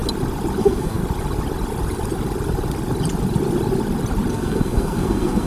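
Steady low rumbling noise with a few faint high ticks.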